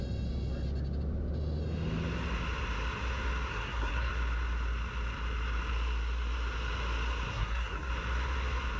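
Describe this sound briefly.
Beechcraft Bonanza's six-cylinder engine and propeller droning steadily in the cockpit.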